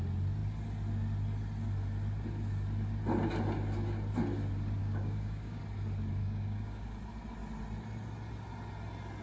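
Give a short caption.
Mecalac 714MC tracked excavator's diesel engine running steadily while the hydraulic arm and bucket move.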